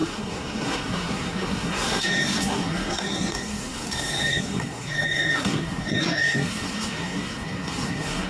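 Five short, evenly spaced beeps, about one a second, from a Stockholm A35 tram's door warning signal while the tram stands at a stop, over the tram's steady low hum, with a few knocks.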